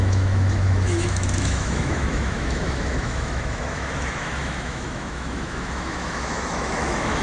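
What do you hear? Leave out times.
Road traffic at an intersection.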